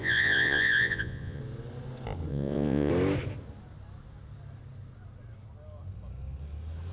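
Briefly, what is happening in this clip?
High-performance car engines being revved with repeated throttle blips and held revs.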